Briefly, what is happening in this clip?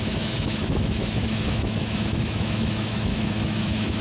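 Outboard motors running steadily at cruising speed, a constant engine hum, over the rush of the boat's wake and wind buffeting the microphone in irregular gusts.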